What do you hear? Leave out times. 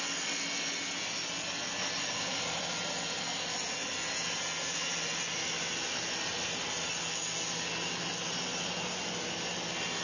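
Vertical panel saw's circular blade cutting a 3 mm solid aluminium sheet: a steady, loud, hissing sawing noise.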